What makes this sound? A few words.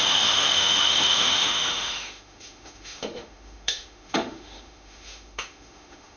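food chopper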